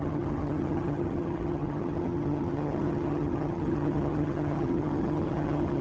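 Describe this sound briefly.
Steady cabin drone of a jet airliner in flight: engine and airflow noise with a strong low hum and a deep rumble beneath, unchanging throughout.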